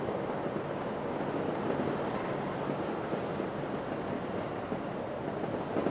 Firecrackers, Firework, Traffic Sound
Zoom H2n MS+XY
New Taipei City, Taiwan, 3 April 2016, ~22:00